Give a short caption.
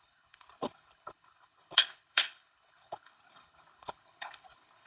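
Small sharp metal clicks and taps of needle-nose pliers and a soldering iron being handled while desoldering a capacitor lead from a circuit board.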